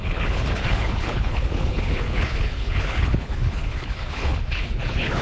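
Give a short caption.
Wind buffeting the microphone at skiing speed, over the hiss and scrape of skis carving turns on snow, swelling with each turn.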